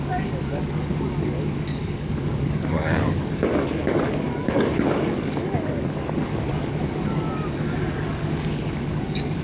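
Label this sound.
fireworks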